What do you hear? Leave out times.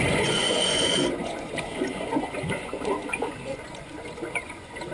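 A scuba diver breathing through a regulator underwater.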